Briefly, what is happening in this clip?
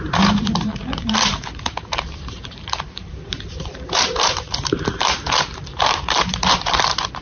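Plastic 5x5x5 Rubik's cube being turned by hand.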